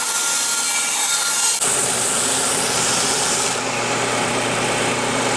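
Bandsaw running and cutting through a maple block. About one and a half seconds in, the sound changes abruptly to a different steady machine noise, a belt sander running, with a low hum joining about three and a half seconds in.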